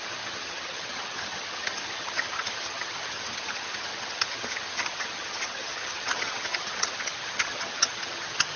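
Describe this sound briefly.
Origami paper being folded and creased by hand: irregular soft crackles and rustles of the paper over a steady hiss.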